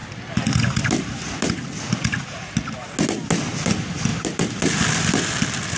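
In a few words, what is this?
fireworks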